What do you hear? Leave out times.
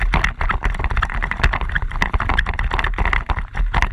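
Quad bike (ATV) being ridden, its engine running under a heavy low rumble with irregular crackles.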